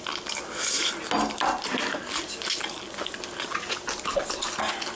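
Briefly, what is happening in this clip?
Chopsticks and utensils clicking and tapping against plates and takeaway containers, many small irregular clinks.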